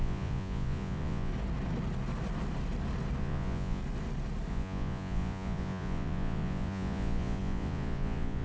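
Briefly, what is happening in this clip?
1965 Porsche 356C 1600 SC's air-cooled flat-four engine running steadily at freeway cruising speed, heard from inside the cabin together with road and wind noise.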